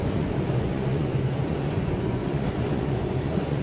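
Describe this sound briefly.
R142 subway car running at speed through a tunnel, heard from inside the car: a steady loud rumble of wheels and motors, with occasional faint clicks.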